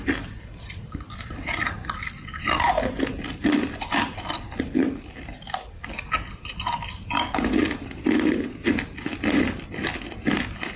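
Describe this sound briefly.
Hard clear ice being crunched and chewed in the mouth: a steady run of sharp, regular crunches with a few short pauses.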